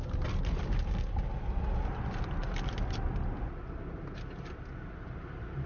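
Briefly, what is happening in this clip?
Low rumble of a car's cabin while driving.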